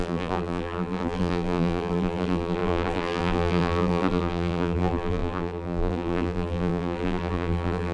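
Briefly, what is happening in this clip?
Wind rushing over the microphone of a camera on a moving mountain bike, mixed with the crackle and rumble of tyres rolling over a rough dirt trail.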